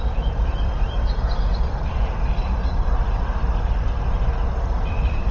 02:00 Berlin, Buch, Moorlinse - pond, wetland ambience